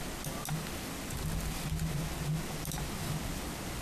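A few separate, sharp clicks from a computer mouse and keyboard, about four spread over the few seconds, over a faint low rumble.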